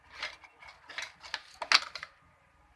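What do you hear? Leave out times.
Irregular light clicks and clinks.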